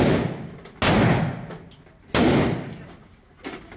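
Handgun fired on an indoor range: three shots about a second apart, each with a long echo off the range walls, and a fourth right at the end.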